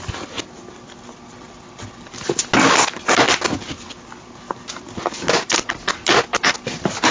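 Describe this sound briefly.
Leather lace pulled through the lace holes of a leather baseball glove as it is relaced, with the glove handled and turned.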